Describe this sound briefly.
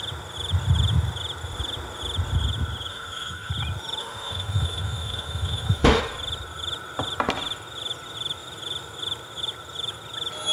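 Crickets chirping in a steady high trill of fast, even pulses.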